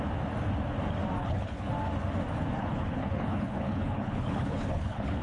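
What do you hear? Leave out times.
Steady engine hum and road noise inside a moving route bus, with a few light knocks.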